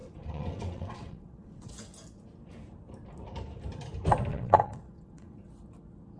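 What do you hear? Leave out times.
Plastic ricotta tub being handled over a glass mixing bowl: a few light clicks, scattered rustling and clatter.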